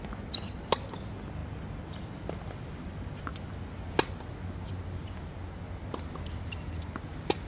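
Tennis ball struck by racquets during a rally: three sharp pops about three seconds apart, the middle one loudest, with fainter ticks between, over a steady low rumble.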